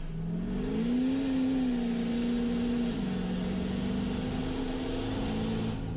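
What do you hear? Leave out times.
Duramax V8 turbodiesel pickup accelerating on the road, heard from inside the cab.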